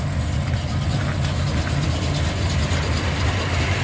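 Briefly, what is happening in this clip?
Chrysler 440 big-block V8 in a 1978 Dodge Power Wagon W200 idling steadily through its old, smaller-than-3-inch exhaust.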